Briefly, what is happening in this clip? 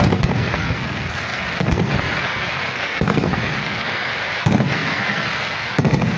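Aerial fireworks shells bursting in a display.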